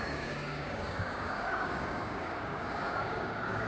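Steady background noise of a busy indoor public space: a continuous even hum and hiss with no distinct events.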